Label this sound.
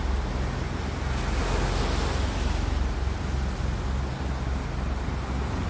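helicopter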